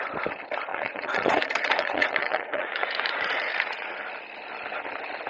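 Riding noise of an e-mountain bike picked up by a small action camera on the rider: a steady rushing of tyres over rough ground, with many small crackles and rattles.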